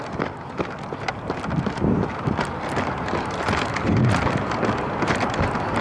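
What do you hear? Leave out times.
Rustling and jostling of a hand-held camera carried by someone running on pavement, with a stream of irregular footfalls and knocks.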